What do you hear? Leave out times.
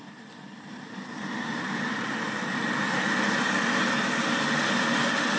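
Propane jet burners under a crawfish cooker.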